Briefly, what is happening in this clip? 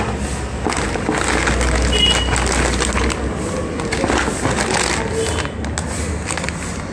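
Clear plastic zip-lock bags of parts and a cardboard box being handled, with irregular crinkling, rustling and clicking.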